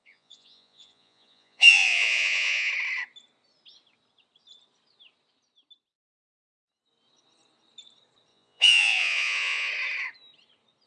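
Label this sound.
hawk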